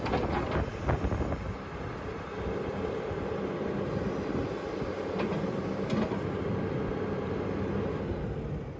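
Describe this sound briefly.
Volvo EW200 wheeled excavator running and working its boom and grab: the engine runs steadily while its note swells and eases with the hydraulic movements.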